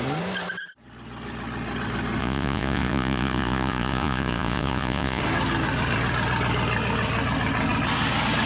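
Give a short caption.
LSX-powered 1965 Chevrolet Impala SS V8 idling with a steady, low exhaust note.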